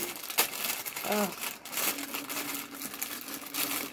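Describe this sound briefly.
Plastic wrapping on a pack of frozen toaster pastries crinkling and rustling as it is handled and opened.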